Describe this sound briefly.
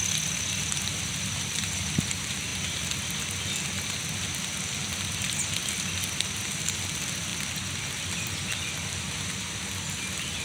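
Steady heavy rain falling through the trees onto leaves, an even hiss dotted with many small drop ticks, over a low rumble. A thin, steady high-pitched tone runs alongside.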